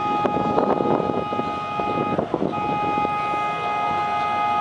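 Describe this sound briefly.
A passenger boat's horn sounding two long, steady blasts.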